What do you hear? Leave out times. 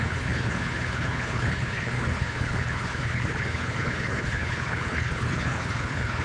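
Small aircraft's engine and propeller droning steadily in flight, heard from inside the cockpit, unchanging throughout.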